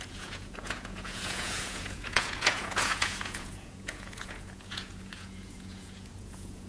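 Thin plastic lamination film crinkling and rustling as it is handled and laid over paper, with a cluster of sharp crackles about two and a half seconds in.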